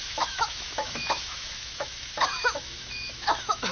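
Food sizzling in a frying pan while a spatula stirs and scrapes it, giving short squeaky scrapes every third to half second.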